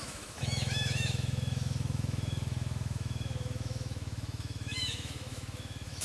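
A small engine starts up loud just after the start, running steadily with a fast pulsing low note and slowly fading. Short high squeaky chirps come about a second in and again near five seconds.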